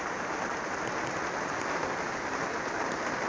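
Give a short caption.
Steady rain on the plastic sheeting of a PVC-framed greenhouse, heard from inside as an even hiss.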